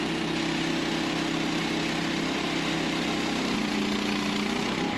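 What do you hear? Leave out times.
Gasoline engine of a Woodland Mills HM130MAX portable bandsaw mill running steadily under load as the band blade saws along a log.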